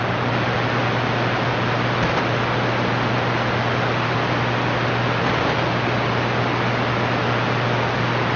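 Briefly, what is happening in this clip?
Open band static hissing from a CB radio receiver, with a steady low hum.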